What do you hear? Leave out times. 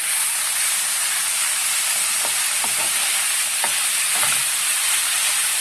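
Chopped cabbage sizzling steadily in a frying pan as it is stir-fried. Scattered light taps and scrapes come from the spatula stirring it against the pan.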